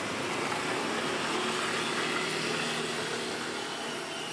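Steady street traffic noise, a vehicle engine running close by, easing off slightly toward the end.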